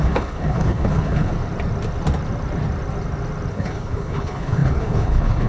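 Scania lorry's diesel engine running with a steady low rumble, heard from inside the cab as the truck moves slowly forward, with a few faint clicks.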